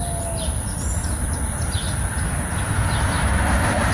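Yard ambience: wind buffeting the microphone, growing stronger near the end, with birds chirping in short calls and a steady thin high whine in the background.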